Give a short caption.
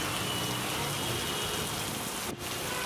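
Steady rain pouring onto a wet city street, a continuous even hiss.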